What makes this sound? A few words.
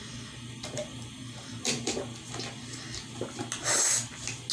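plastic bottle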